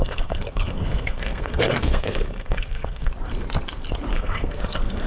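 Close-up eating sounds of crab: crab shell cracking and crunching between teeth and fingers, with chewing and sucking. The loudest crunching comes about one and a half seconds in.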